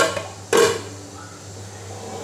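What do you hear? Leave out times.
A ceramic plate and a glass bowl clinking and knocking on a stone countertop as they are handled.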